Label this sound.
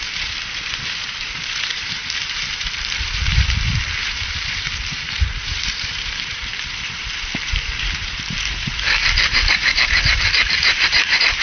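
frying food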